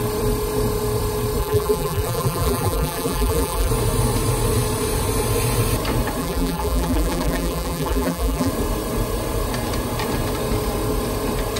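Electric potter's wheel running while a trimming tool shaves leather-hard black clay from the foot of an upturned pot: a steady scraping hiss over the wheel's hum.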